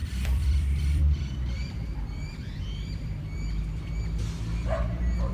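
Wind rumbling on the microphone under birds chirping over and over in short high notes; a dog barks briefly about four and a half seconds in.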